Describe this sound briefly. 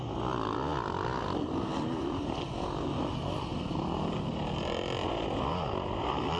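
Dirt bike engine revving up and down over and over as it is ridden hard on rough ground, with other dirt bikes running close by.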